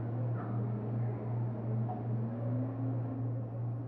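Steady low machine hum of commercial kitchen refrigeration equipment (a soft-serve ice cream machine, an ice maker and fridges), with a faint background hiss.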